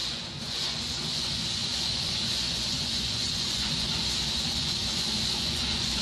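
Snack frying line machinery running steadily, with a hiss-like rattle as fried rice crackers pour off a conveyor into a stainless-steel hopper.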